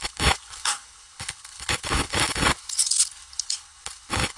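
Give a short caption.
Plastic hair clipper attachment combs clicking and clattering as they are handled and set down on a table, in short scattered bursts.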